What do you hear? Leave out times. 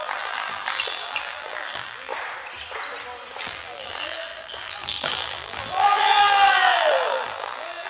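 Volleyball being played in a large hall: sharp ball strikes from serves, passes and spikes ring through the hall, mixed with players' shouted calls.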